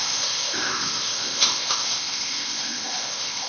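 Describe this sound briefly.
A metal slotted spatula scraping and knocking against a stainless steel cooking pot as chicken pieces are spread out in hot oil, over a steady frying hiss.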